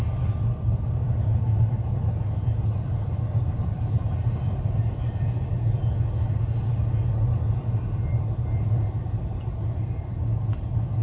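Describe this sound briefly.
Steady low rumble of vehicles.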